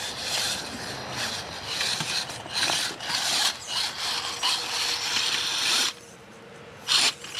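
Radio-controlled scale trail truck crawling over rough ground, with a rough scraping and grinding from its tyres and drivetrain that comes in uneven surges. It stops about six seconds in, then returns in two short bursts near the end.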